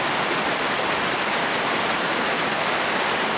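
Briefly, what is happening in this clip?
Creek water pouring out of a large corrugated metal culvert and churning into whitewater: a steady, even rush.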